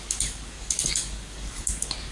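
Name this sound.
computer keyboard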